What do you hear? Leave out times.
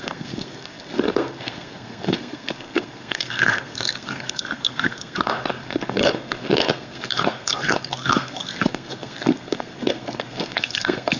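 Close-miked eating: biting and chewing pieces of a white block of food dipped in red sauce.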